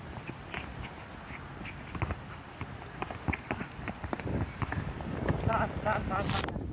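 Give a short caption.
Sneakers running and scuffing on a hard tennis-court surface, with a soccer ball being kicked and bouncing, giving many short, sharp knocks at uneven intervals.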